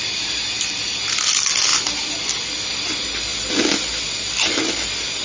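A crisp fried flower pitha (Bengali rice-flour rosette) being bitten and chewed: one crackly crunch about one and a half seconds in, then a few quieter chewing crunches.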